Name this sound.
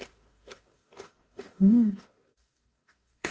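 kimchi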